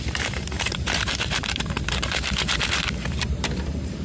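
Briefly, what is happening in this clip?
Wood campfire crackling and popping with sharp irregular snaps.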